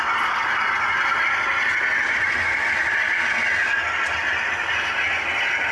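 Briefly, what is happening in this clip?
OO gauge model train running along the layout's track, a steady rattle and rumble of wheels on rail.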